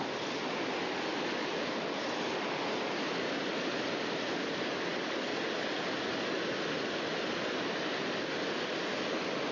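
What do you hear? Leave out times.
River rapids: heavy current rushing over a rocky ledge, a loud, steady rush of white water.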